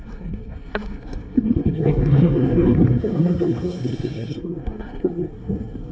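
Scuba diver breathing through a regulator underwater: a bubbling rumble of exhaled air, with a hissing breath in about halfway through.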